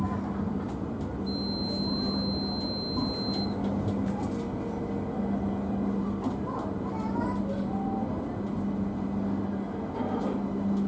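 LRT Jabodebek light-rail train running along its elevated track, heard from inside the front cab: steady running noise with a constant low hum. About one and a half seconds in, a high, thin steady tone sounds for about two seconds.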